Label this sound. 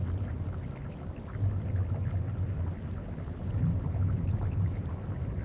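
glacier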